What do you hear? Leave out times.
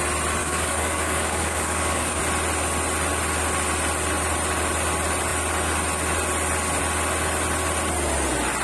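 Isuzu OHC diesel engine running at idle.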